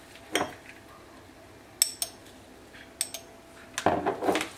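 A teaspoon tapping and clinking against small glass spice jars and a ceramic bowl as spice is measured in: a single tap, two pairs of sharp clinks with a brief ring, then a louder knock near the end.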